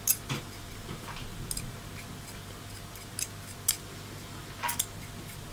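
A handful of faint, scattered clicks and light scrapes from metal tweezers teasing out the cotton wick ends on a rebuildable atomizer. Otherwise near silence.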